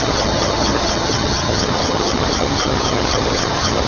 Cicadas sound, Traffic Sound, Agricultural irrigation waterway, Lawn mower
Zoom H2n MS+ XY
Taitung County, Taiwan, 7 September 2014, ~10:00